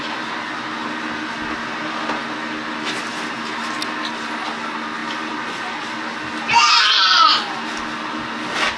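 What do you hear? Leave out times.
Small electric blower fan inside an airblown inflatable, running with a steady low hum that keeps the figure inflated.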